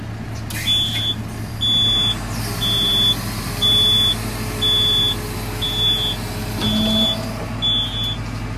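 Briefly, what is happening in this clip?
JCB 4CX backhoe loader's diesel engine running steadily, heard from inside the cab, its pitch shifting under load as the backhoe digs.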